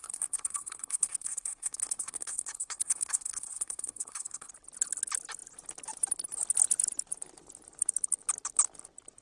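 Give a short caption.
Bats chattering: rapid runs of high-pitched squeaks and clicks.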